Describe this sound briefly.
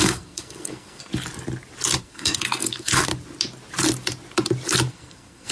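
Slime being handled in a bowl.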